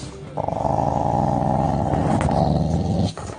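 Chow chow growling in one long, steady, rough growl that starts about half a second in and lasts about three seconds, worked up over a bite of food held out to it.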